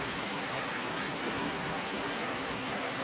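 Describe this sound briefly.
Steady background noise in a quiet church.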